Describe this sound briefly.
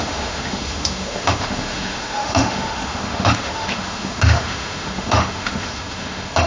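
Oil sizzling as a flat piece of dough fries in a shallow pan.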